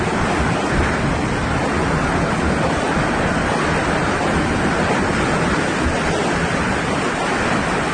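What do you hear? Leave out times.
Hurricane wind blowing as a loud, steady rush with heavy buffeting on the microphone.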